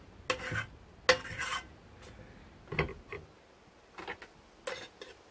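Metal cutlery scraping and clinking against a plate and an enamel cooking pot as thick cheese spread is scraped out and spread on bread: a series of short scrapes and clinks about once a second, the loudest about a second in.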